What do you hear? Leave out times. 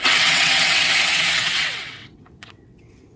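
Plastic clicks and knocks as a car's rear light cluster is worked loose from its mounting clips.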